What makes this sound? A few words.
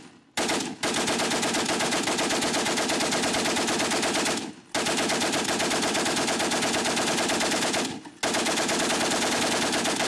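machine gun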